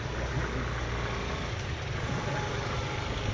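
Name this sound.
traffic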